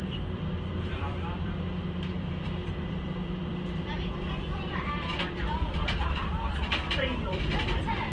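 Steady low hum of a moving tram heard from inside the car, with passengers' voices chattering in the background, more noticeably in the second half.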